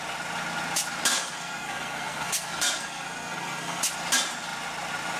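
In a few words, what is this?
piling hammer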